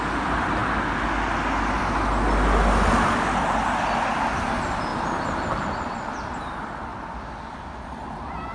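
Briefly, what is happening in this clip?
A car passing close by on the road.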